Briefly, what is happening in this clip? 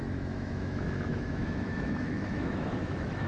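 Can-Am ATV engine running while it is ridden along a dirt trail.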